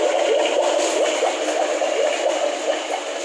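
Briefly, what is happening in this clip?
Toy play kitchen set making a steady bubbling, gurgling water-like sound.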